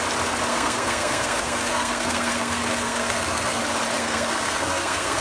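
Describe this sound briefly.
A refurbished Keraflo 2-inch high-flow delayed-action float valve with new internals, open and discharging at full flow into a water storage tank: a steady rush of water pouring from the outlets and churning the tank surface.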